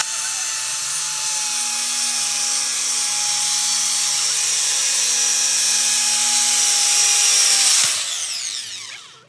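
Handheld circular saw spinning up and cutting through a sheet of wood with a steady high whine, then spinning down with a falling whine about seven and a half seconds in once the cut is through.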